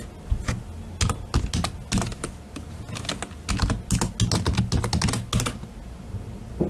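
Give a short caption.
Typing on a computer keyboard.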